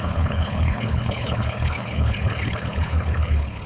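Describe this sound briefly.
Massey Ferguson 240 tractor's three-cylinder diesel engine running steadily under load while its front blade pushes soil.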